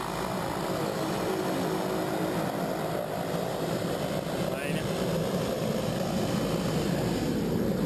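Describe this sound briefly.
Engine and propeller of a small single-engine plane running steadily.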